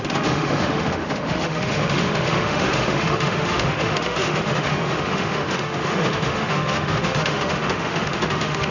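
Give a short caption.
Hail and heavy rain pelting a vehicle's roof and windshield, heard from inside the cab: a dense, steady clatter of countless small impacts.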